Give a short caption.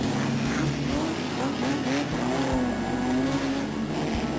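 Historic racing cars' engines revving as they accelerate past one after another, the pitch rising and falling in short sweeps.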